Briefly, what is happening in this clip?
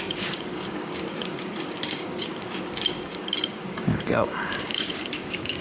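Irregular metallic clicks and clinks of steel bolts, washers and the bracket of a transmission mount being fitted by hand to a Tremec T56 gearbox's tailhousing.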